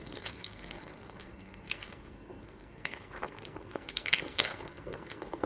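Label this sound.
eggshell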